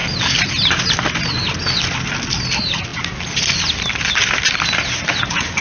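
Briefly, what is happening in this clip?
Young chickens peeping: many short, high chirps, each falling in pitch, scattered through the whole stretch, with a few sharp clicks among them.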